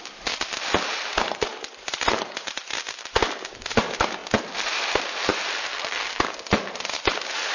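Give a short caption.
Fireworks going off without pause: a dense, irregular stream of crackling and bangs from bursting shells and crackle stars.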